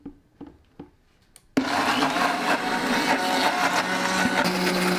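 A few light plastic clicks as the blender lid goes on, then a countertop blender switches on suddenly about two seconds in and runs at full power, puréeing fresh basil, garlic and olive oil into a sauce; near the end its sound settles into a steadier hum.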